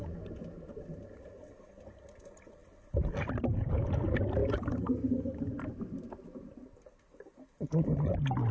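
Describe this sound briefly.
Scuba diver's exhaled bubbles rushing from the regulator, heard underwater.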